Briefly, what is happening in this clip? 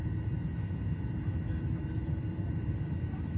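Steady low rumble of a jet airliner in flight, heard from inside the cabin: turbofan engine and airflow noise, with a few faint steady tones above it.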